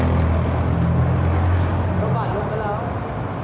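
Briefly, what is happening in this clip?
Steady street traffic noise with indistinct voices.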